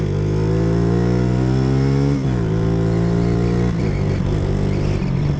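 Suzuki GN125's single-cylinder four-stroke engine revving hard under full acceleration. Its pitch climbs in each gear and drops at an upshift right at the start, again about two seconds in, and again about three and a half seconds in.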